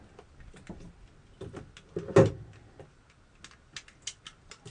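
Scattered clicks and knocks from water filter parts being handled, with one louder thump about two and a half seconds in and a quick run of clicks near the end.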